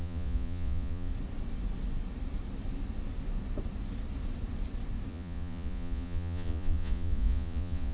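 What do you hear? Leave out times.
Car driving along a city street, heard from inside the cabin: a steady low rumble of engine and road noise.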